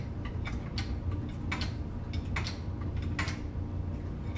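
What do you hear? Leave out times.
Hydraulic floor jack being pumped by its long handle, giving runs of sharp metallic clicks and clanks as it raises an ATV. A steady low hum runs underneath.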